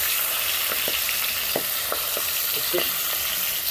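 Pieces of piyasi fish frying in plenty of hot oil in a kadhai: a steady sizzle with a few scattered pops of spitting oil.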